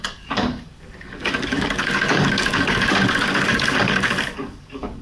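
Sewing machine stitching through folded fabric: a run of rapid, even needle strokes that starts about one and a half seconds in and stops after about three seconds. A few light clicks come before it.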